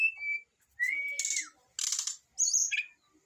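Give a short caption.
Brown-chested jungle flycatchers calling, a male kept beside a female: a busy run of sharp clicking ticks and high thin chips.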